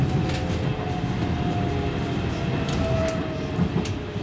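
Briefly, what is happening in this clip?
Helsinki Metro M100 train running along the track, heard from inside the passenger car: a steady rumble of wheels and running gear, with a faint whine slowly falling in pitch as the train slows for a station, and a few sharp clicks from the wheels.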